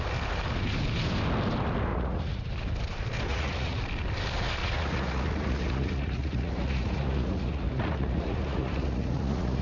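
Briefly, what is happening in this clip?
Heavy wind buffeting on the microphone during a fast descent on the snow, with the hiss of edges carving through snow swelling and fading with each turn.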